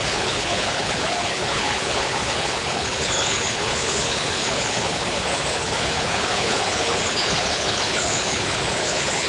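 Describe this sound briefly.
Waterfall rushing steadily.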